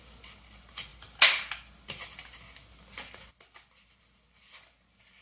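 Metal clicks and clinks as a Renault 671-4 piston with its rings is slid into a ring-fitting sleeve by hand. A sharp click at the very start and another about one and a half seconds in, with lighter ticks between, then only faint ticks.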